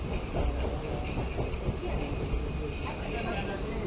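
Suburban EMU electric train running, heard from its open doorway: a steady rumble of wheels on rail with irregular clacks and a faint high hiss as it comes into a station.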